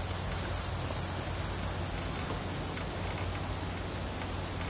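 Steady high-pitched insect chorus, a continuous buzzing drone in the summer woods, with a faint low hum underneath.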